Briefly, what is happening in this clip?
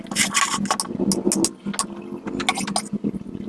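A metal table knife and a ceramic plate clinking and scraping as whipped cream is smoothed onto a cake's sides and the plate is turned, in many sharp light clicks.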